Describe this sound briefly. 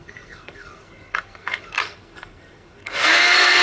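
Bosch 18V cordless drill's motor run with no load in about seven short trigger pulls, each winding up to a steady whine and winding down again when the trigger is released: a test run after the repair for motor sparking. A few clicks from handling the drill come before the first run.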